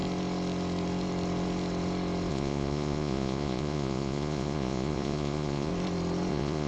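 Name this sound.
motorbike engine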